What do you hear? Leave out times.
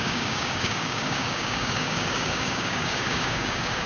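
00 gauge model goods train of coal wagons rolling past on the track: a steady, even noise of many small wheels running on the rails.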